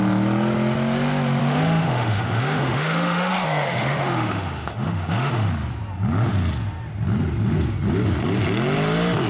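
Mega truck's engine revving hard, pitch climbing steadily for about four seconds, then revved up and down over and over, about three times every two seconds.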